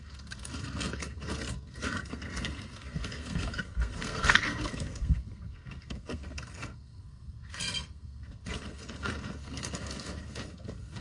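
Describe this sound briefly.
Irregular rustling and crinkling with scattered light clicks, like things being handled up close.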